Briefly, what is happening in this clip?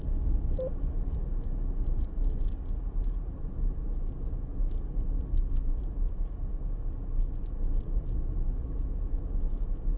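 Steady rumble of a car's engine and tyres on the road, heard from inside the cabin.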